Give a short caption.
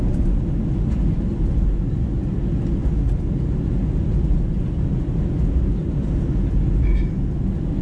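Airbus A320 cabin noise while taxiing: a steady low rumble from the jet engines at low power and the wheels rolling over the taxiway.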